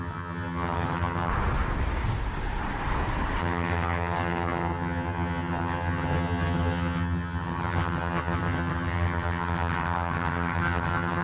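Steady road noise from vehicles driving over the bridge, mixed with wind rumbling on the microphone, and a few faint ticks.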